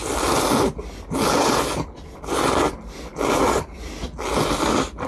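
A man slurping ramen noodles in loud, airy sucks, about one a second.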